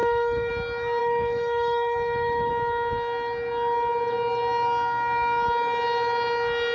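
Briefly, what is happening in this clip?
American Signal T128 outdoor warning siren sounding a steady single tone, its loudness swelling and fading as the rotating head sweeps around: the alert signal for a tornado warning drill.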